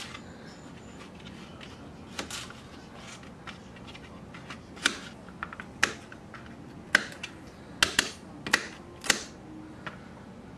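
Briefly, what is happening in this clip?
Kitchen knife cutting kohlrabi on a plastic cutting board.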